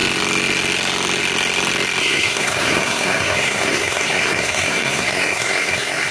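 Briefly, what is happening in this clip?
SKIL PWR CORE 20 mid-torque cordless impact wrench hammering steadily, backing an 8-inch bolt out of a wooden stump.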